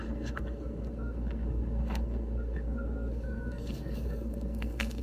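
Pomelo (suha) flesh being peeled and pulled apart by hand: a few soft clicks and crackles, the sharpest about five seconds in, over a steady low hum.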